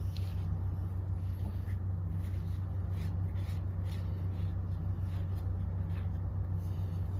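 A steady low hum runs under faint, irregular light clicks and scrapes from gloved hands handling the metal front hub and axle of a vintage car chassis.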